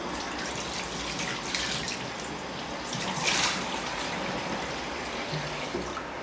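Tap running into a bathroom sink, with splashing as water is scooped onto a face, the loudest splash about three seconds in.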